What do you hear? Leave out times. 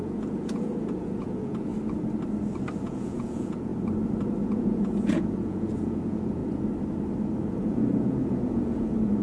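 Car engine and road noise heard from inside the cabin while driving slowly, a steady low rumble with a few light clicks.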